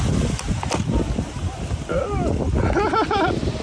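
Wind noise on the microphone, with a person's voice calling out or laughing from about two seconds in.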